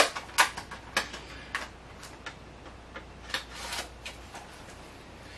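Irregular sharp clicks and taps, about a dozen, bunched in the first two seconds and again around the fourth second: small hard objects being handled on a table.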